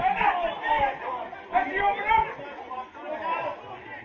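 Indistinct chatter of a few spectators' voices close by, with no clear words.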